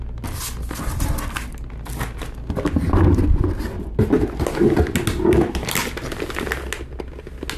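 Packaging crinkling and rustling as it is handled, a run of irregular crackles that stops shortly before the end.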